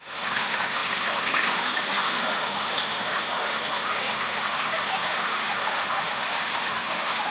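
Decorative water-curtain fountain: a sheet of water falling continuously into its basin, a steady splashing rush of water.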